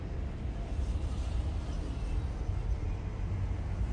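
Steady low rumble of a large aircraft's engines heard from far off, with no clear tones in it.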